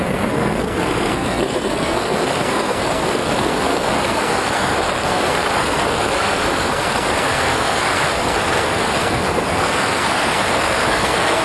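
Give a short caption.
Opel Speedster at speed on a circuit, heard as a loud, steady rush of wind on the microphone over the engine and road noise.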